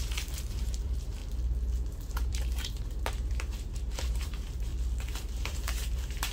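Plastic bubble wrap squeezed by hand, its bubbles popping in a string of sharp, irregular snaps amid crinkling of the plastic.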